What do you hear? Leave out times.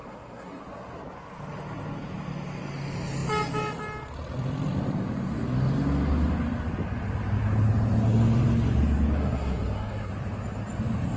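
Semi-truck air horns blowing over heavy diesel engine and traffic rumble.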